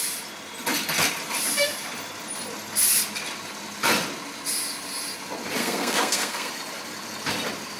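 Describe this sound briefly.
Automated side-loading garbage truck with a natural-gas engine emptying wheelie carts: the engine runs steadily under repeated clanks and bangs of the lifting arm and carts, with short air hisses between them.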